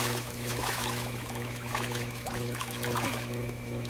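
Swimming-pool water splashing and sloshing as a swimmer goes into a handstand and comes up, loudest at the start and then settling into lighter lapping. A steady low hum runs underneath.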